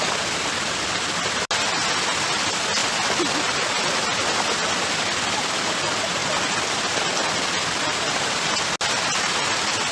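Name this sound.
rushing water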